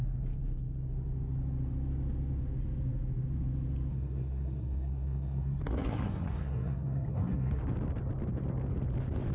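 A car engine running steadily while driving, heard as a low drone inside the cabin. About five and a half seconds in it turns rougher and noisier, with the engine and exhaust mixed with wind buffeting on the microphone.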